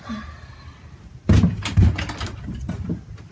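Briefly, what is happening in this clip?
Scattered thumps and knocks of someone moving about and bumping things in a small wooden shed, with brief rustling between them.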